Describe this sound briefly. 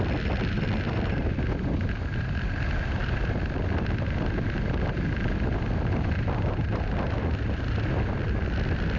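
Motorcycle riding at road speed: steady engine drone mixed with heavy wind rush on the microphone.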